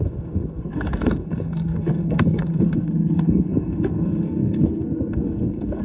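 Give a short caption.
Wind and water noise around a small fishing boat, with scattered light knocks.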